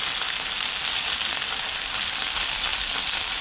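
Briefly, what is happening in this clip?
Meat-stuffed green peppers sizzling in oil in a frying pan.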